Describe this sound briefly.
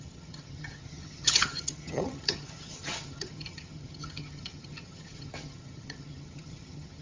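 Small metal clicks and ticks of a screwdriver and small parts being worked inside an open pneumatic positioner housing.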